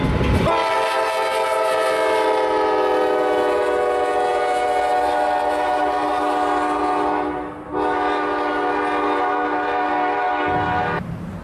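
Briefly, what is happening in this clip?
CSX freight diesel locomotive's air horn sounding a long-long-short-long grade-crossing signal over the train's rumble, the last long blast dipping slightly in pitch as the locomotive draws near and passes.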